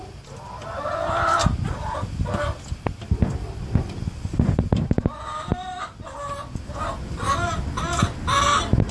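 Hens clucking in short calls, with a run of sharp taps from pecking beaks, several in quick succession around the middle and one more near the end.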